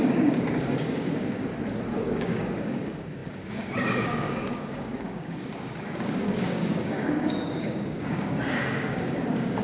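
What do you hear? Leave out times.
Indistinct chatter of many people in a large, echoing hall, with the clicks of high heels on a stone floor as someone walks.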